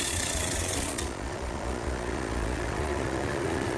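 Metal spinning reel's crank being turned, its rotor and gears whirring with a high hiss, which stops with a click about a second in. A quieter low rumble of handling follows.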